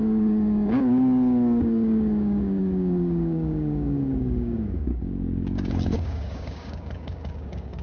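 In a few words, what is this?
motorcycle engine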